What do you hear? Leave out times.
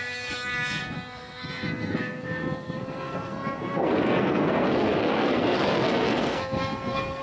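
Radio-controlled model airplanes flying overhead: the propeller motors give a steady whine that rises and falls in pitch with throttle.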